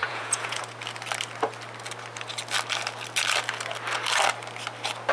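Foil wrapper of a Topps Chrome baseball card pack crinkling and crackling as it is torn open by hand, in irregular bursts of crackle that are loudest about three and a half seconds in.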